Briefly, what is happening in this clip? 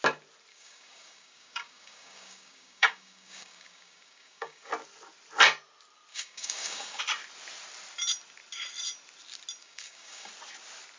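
Small brass blowtorch fittings and a steel open-end spanner clinking and knocking as they are handled.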